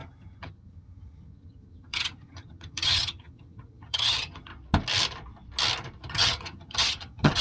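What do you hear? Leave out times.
Hand ratchet wrench clicking in quick runs as it is swung back and forth, snugging up the mounting nuts of a spare tire carrier.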